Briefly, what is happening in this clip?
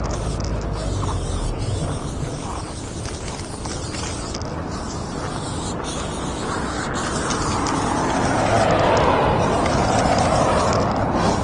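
Aerosol spray paint can hissing in long sprays as lines are painted, the tone of the hiss shifting as the can sweeps along, with a few brief breaks.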